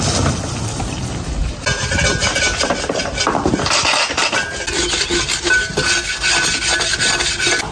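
Metal scraping and clattering from a hoe worked through wet, muddy soil and metal buckets of soil being set down and handled, with a short high squeal a few times. The scraping starts about one and a half seconds in and eases off near the end.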